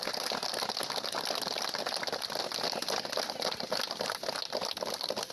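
A crowd clapping, a dense steady patter of many hands.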